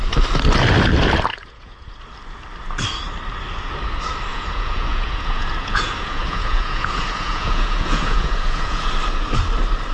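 Seawater splashing and washing over a surfboard and a board-mounted action camera as the surfer paddles through whitewater. A loud rush of breaking foam comes about half a second in, then a softer, steady wash with small splashes.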